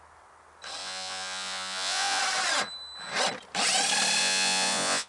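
Cordless drill with a half-inch bit boring a hole through the plastic wall of a 5-gallon bucket. The motor whines from about a second in, stops briefly near the middle with a short blip, then runs again and cuts off shortly before the end.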